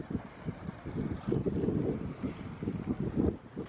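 Wind buffeting the camera microphone in irregular gusts, a loud low rumble.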